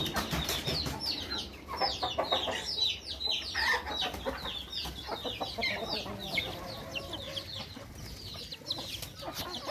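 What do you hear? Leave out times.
A flock of chickens clucking and calling while they feed, a dense stream of short, high, falling calls overlapping one another.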